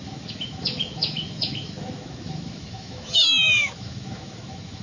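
A domestic cat meows once, a loud call about half a second long that falls slightly in pitch, about three and a half seconds in. Before it, a small bird chirps four quick times.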